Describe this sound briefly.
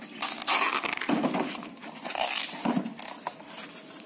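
Old varnished painted canvas being ripped apart by hand.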